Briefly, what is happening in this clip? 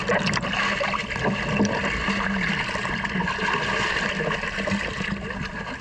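Seawater sloshing and splashing around a floating raft, picked up close on a small action camera's microphone wet with spray.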